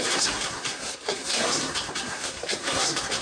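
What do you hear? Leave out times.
Honda lawn mower engine being pull-started again and again on its recoil starter, about seven quick pulls in a row, each turning the engine over with a rapid chugging without it catching.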